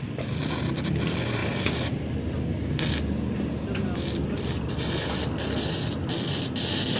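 Arc welding on steel roof-truss bars: a frying, crackling hiss that stops and restarts several times in short breaks.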